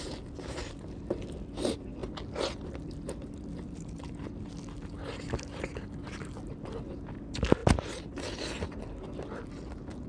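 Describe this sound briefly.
Close-miked eating: mouth-full chewing and crunching of fried chicken, rice and raw salad leaves eaten by hand, with irregular wet clicks and crackles.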